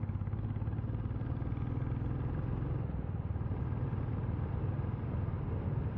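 Motorcycle engine running steadily at cruising speed, heard from the rider's seat, with a fast even pulsing to its low hum.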